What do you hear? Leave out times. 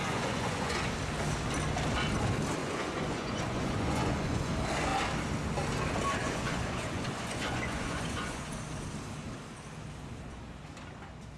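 Heavy diesel machinery on a demolition site, a mobile crusher and excavators working concrete rubble, running with a steady low drone and scattered knocks and clatter.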